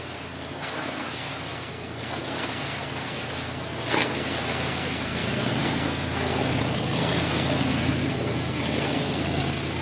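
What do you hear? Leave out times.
Choppy canal water churning and rushing.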